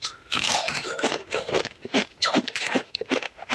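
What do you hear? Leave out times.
Thin sheets of clear ice cracking and crackling as they are broken apart by hand and bitten. It is a dense run of sharp snaps and crunches close to a clip-on microphone.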